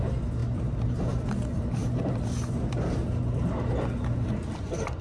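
A vehicle running with a steady low hum over a rumble, with scattered light knocks and clicks; the hum cuts off about four and a half seconds in.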